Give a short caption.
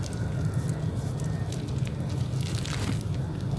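Thin plastic bag crinkling and crackling in irregular bursts as it is wrapped and tied by hand around a cutting's root ball, over a low steady hum.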